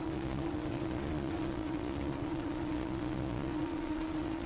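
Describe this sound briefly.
MV Agusta motorcycle engine holding steady high revs at highway speed, mixed with heavy wind rush.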